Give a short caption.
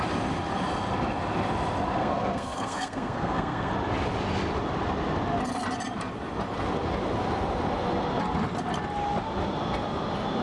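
Milan 7000-series articulated low-floor tram rolling past close by: a steady rumble of steel wheels on street track.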